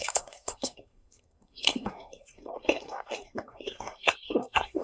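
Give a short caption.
Close-miked chewing of giant land snail meat: scattered bites and mouth sounds.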